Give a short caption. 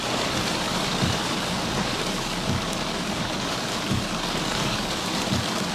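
Heavy rain beating steadily on a car's windshield and roof, heard from inside the car as a dense hiss.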